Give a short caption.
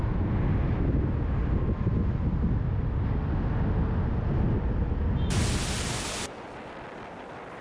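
Wind buffeting the camera microphone while riding along a road, a loud low rumble mixed with traffic and road noise.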